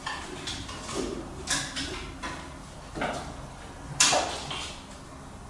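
Kittens playing with cat furniture and toys: a series of short scrapes, scratches and knocks, the loudest about four seconds in.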